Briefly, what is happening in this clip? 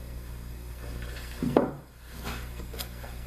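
Scattered small clicks and taps of hands working the wiring and connectors inside an opened espresso machine.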